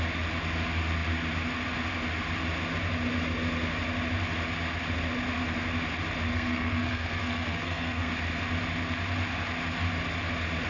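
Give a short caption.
Piston engine and propeller of a single-engine high-wing light aircraft droning steadily in flight, with heavy wind rush over a microphone mounted outside on the wing.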